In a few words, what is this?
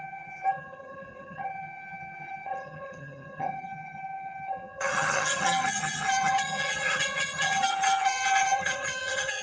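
crossing alarm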